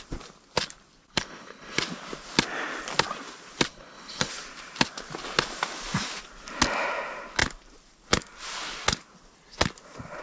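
Hand taps on an avalanche shovel blade laid flat on top of an isolated snow column in a compression test: a sharp knock about every two-thirds of a second, around twenty in all. The tapping loads the column to find whether a buried weak layer under the new-snow slab collapses, as a check on avalanche hazard.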